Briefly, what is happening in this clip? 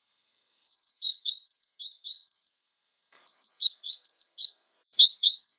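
Cinereous tit (glatik wingko) singing.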